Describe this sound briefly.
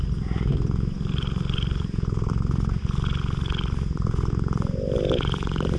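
Orange-and-white cat purring steadily while being stroked under the chin, a continuous low pulsing rumble.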